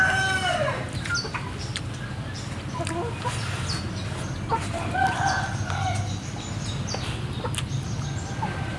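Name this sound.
rooster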